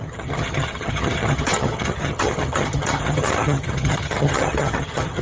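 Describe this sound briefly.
Paper charcoal bag and paper crinkling and rustling while charcoal is loaded into a chimney starter, with scattered clicks and clatters, in two busy stretches with a quieter spell between.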